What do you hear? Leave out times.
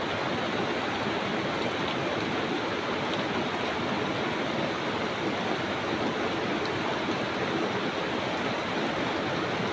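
Rain falling steadily on broad banana leaves, an even, unbroken hiss of drops.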